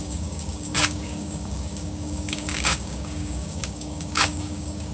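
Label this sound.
knife chopping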